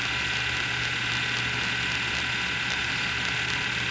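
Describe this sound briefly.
Steady hiss with a low electrical hum: the recording's background noise between spoken remarks, with nothing else happening.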